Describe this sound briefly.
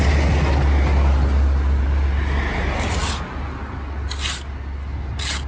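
Steel brick trowel scraping and tapping on wet mortar and brick while joints are worked in, with sharp clicks and repeated scraping strokes.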